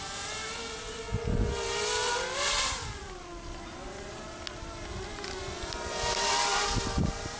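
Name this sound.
quadcopter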